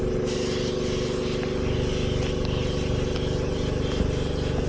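Air compressor running steadily, with the hiss of a compressed-air gun blowing snow off ski boots starting about half a second in.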